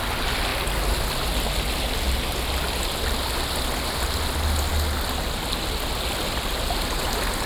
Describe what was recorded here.
Under the bridge, streams sound, Traffic Sound